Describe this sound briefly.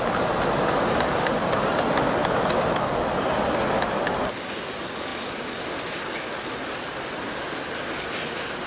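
Large-scale model freight train with loaded log wagons rolling along the track, a loud steady rolling rumble.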